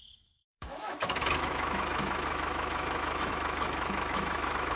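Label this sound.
engine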